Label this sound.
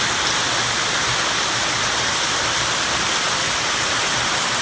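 waterfall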